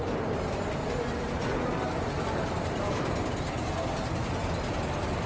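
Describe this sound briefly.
1970 Plymouth Superbird's 440 cubic-inch V8 running at low speed as the car is driven slowly.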